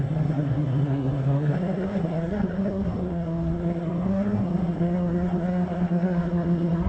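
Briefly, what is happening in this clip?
Blade 350 QX quadcopter's brushless motors and propellers buzzing up close, heard from the camera mounted on the drone.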